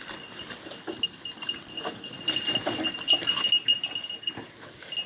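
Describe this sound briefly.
Goats bleating now and then, with a steady high-pitched chirping underneath.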